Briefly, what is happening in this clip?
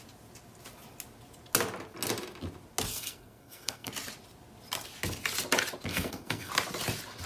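Small strips of tape being peeled off cardstock with a pointed tool, and paper being handled on a cutting mat.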